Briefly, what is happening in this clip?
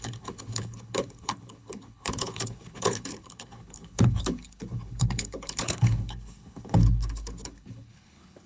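Hands working electrical wires with a wire stripper at a plastic outlet box. The wires and tool make irregular clicks, knocks and rustles.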